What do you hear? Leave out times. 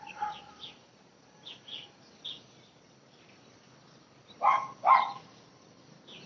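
Short animal chirps repeating quickly and unevenly.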